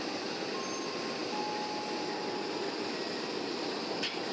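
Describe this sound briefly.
CC201 diesel-electric locomotive standing at idle, its engine and cooling fans giving a loud, steady running noise.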